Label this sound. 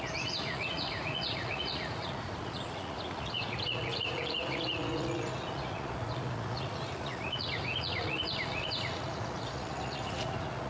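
bird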